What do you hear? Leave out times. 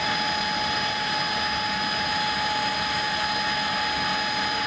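Jet engine of a de Havilland twin-boom jet running with a steady high whine.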